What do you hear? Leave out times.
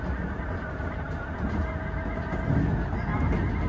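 Keisei 3400-series electric train running on the line, heard from the driver's cab.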